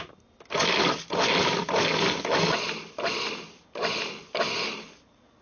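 Food processor run in about six short pulses, its blade chopping cold butter and large-flake rolled oats into flour and brown sugar for a crumbly crust mix.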